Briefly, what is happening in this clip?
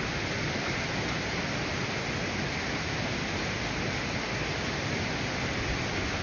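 Steady, even outdoor background hiss with no barks, voices or other distinct sounds.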